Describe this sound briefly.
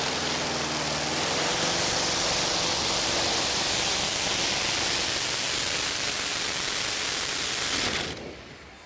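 A pulling tractor's Pratt & Whitney R-4360 28-cylinder radial aircraft engine running loud and flat out under load during a pull, which the commentators take for a slipping clutch.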